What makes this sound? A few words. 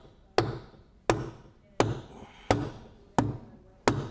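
hammering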